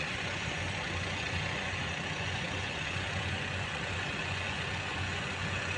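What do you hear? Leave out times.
Heavy diesel engine of a ten-wheel tipper truck running steadily at low speed as it manoeuvres, a constant low hum with no revving.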